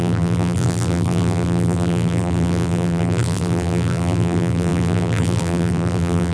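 A steady low hum under a faint hiss, with a few faint ticks as dried minced onion is shaken from a plastic spice jar into a measuring spoon.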